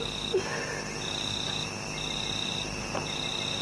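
A cricket trilling on a steady high note in repeated bursts just under a second long, with brief gaps between them. A few sharp clicks sound near the start and about three seconds in.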